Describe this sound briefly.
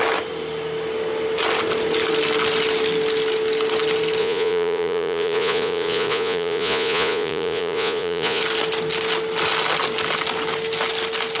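Upright vacuum cleaner running with a steady motor whine.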